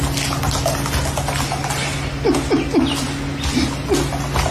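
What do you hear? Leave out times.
Ducklings peeping in short chirps, with the light patter of their feet on a hard floor. A steady low hum runs underneath.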